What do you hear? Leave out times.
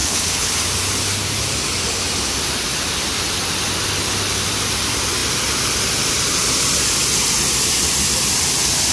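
Water pouring over a stone weir and crashing into the pool below: a steady, loud rush of falling water.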